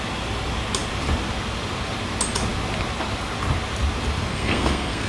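A few faint computer mouse clicks over near-silent room tone.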